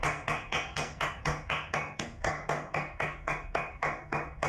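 One person clapping hands steadily, about four even claps a second, applauding.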